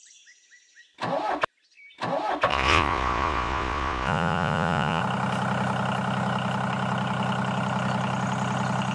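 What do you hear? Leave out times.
Walking-tractor (power tiller) engine starting and running steadily.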